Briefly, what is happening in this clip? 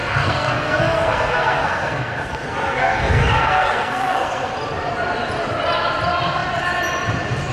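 A futsal ball being kicked and bouncing on a wooden indoor court, repeated knocks echoing in a large hall, with players' voices calling out on court.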